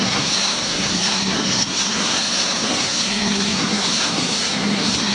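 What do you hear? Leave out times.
Small boat's motor running steadily under wind and water noise.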